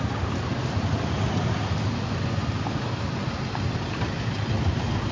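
Street traffic: motor vehicle engines running with a steady low hum.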